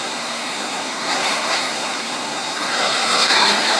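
A radio-controlled crawler truck's electric motor and gears running as it drives through a shallow rocky stream, louder in two short spurts, the second near the end, over a steady rush of running water.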